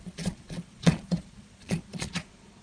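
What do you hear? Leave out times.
Scattered light clicks and small rattles of a hand screwdriver turning screws into a circuit board in a plastic housing, with handling knocks on the plastic.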